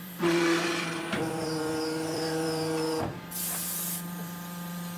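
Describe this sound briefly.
Steady electric hum of a soil interlocking brick machine's hydraulic power unit running, broken by short bursts of hissing.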